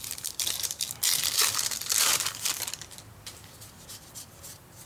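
A 2024 Topps Big League baseball card pack being torn open, its wrapper ripping and crinkling in a few faint rustles over the first three seconds.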